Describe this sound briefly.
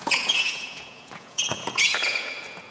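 A professional tennis rally on an indoor hard court.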